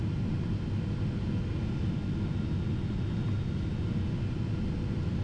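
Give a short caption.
Steady low rumble of a Boeing 777-300ER's cabin noise heard from a window seat on final approach, with faint steady tones above it.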